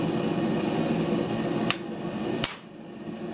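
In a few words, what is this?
hammer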